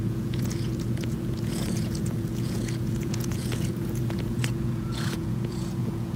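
Long-haired cat purring steadily while suckling on the fur of a sheepskin rug, with small scattered sucking clicks over the purr.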